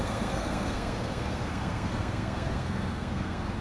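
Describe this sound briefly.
Road traffic passing below: a steady low rumble of car, van and motorcycle engines and tyres.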